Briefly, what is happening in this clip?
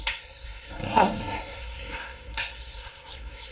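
A sow and her piglets: two short low grunts.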